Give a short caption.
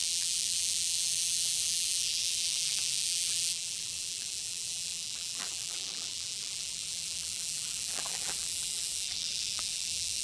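Steady high hiss of forest insects, starting and stopping abruptly.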